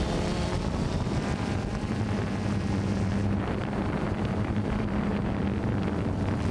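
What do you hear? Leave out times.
DJI Phantom 2 quadcopter's electric motors and propellers running in flight, heard close up from the camera mounted on the drone: a loud steady buzzing drone mixed with wind rush. Its hum wavers up and down in pitch several times as the rotors change speed.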